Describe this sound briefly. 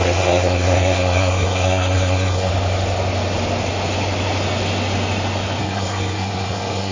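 Siemens ER20 Hercules diesel-electric locomotive (DB class 223) pulling away under power.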